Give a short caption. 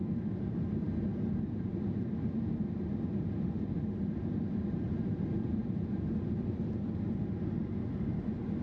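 Steady low rumble inside the cabin of a Boeing 737-800 rolling on the ground after landing, with its CFM56-7B26 engines running.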